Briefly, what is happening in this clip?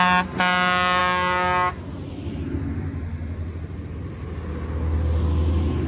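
Tractors driving past one after another on a wet road, their engines rumbling and swelling as each goes by over the hiss of tyres. Vehicle horns are tooted several times.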